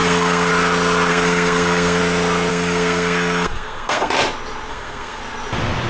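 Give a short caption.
Metal engine parts, rocker arms among them, clinking and knocking against steel trays and a parts-washing basket in clusters of sharp clicks. Between these are long stretches of a steady low hum.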